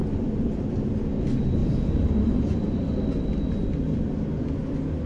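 Trolleybus in motion, heard from inside the cabin: a steady low rumble from the road and running gear, with a faint high whine for about two seconds in the middle.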